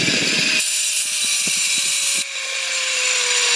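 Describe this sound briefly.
Zip line trolley's pulley wheels running along a steel cable.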